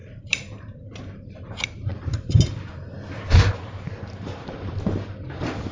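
Small tailor's scissors snipping open buttonhole slits in a wool jacket front: a sharp snip about half a second in, then several lighter snips. A louder knock about three and a half seconds in as the metal shears are set down on the cutting table, followed by soft rustling of the cloth.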